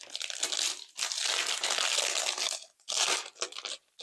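Clear plastic sleeve crinkling as sticker sheets are handled and pulled out of it, in irregular crackles with one sharper, louder crackle a little after three seconds in.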